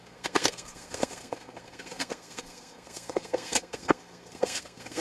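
Cardboard shipping box being cut open with scissors and its flaps pulled back: a run of irregular scrapes and crackles of cardboard and packing tape.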